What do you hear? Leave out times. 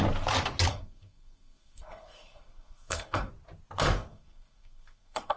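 Bosch Serie 4 dishwasher being shut and started. The wire basket rattles as it slides in, the door closes with two sharp clacks.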